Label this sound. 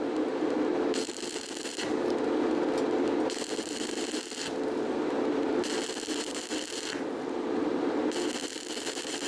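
welding arc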